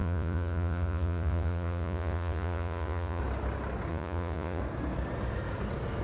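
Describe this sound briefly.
Vintage tractor engines running steadily as a column of old tractors drives slowly past.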